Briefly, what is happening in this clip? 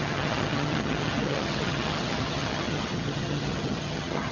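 Heavy ocean surf breaking and crashing against shoreline rocks.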